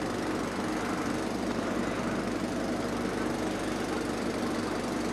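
A boat engine running steadily, with an even, rapid pulse and no change in speed.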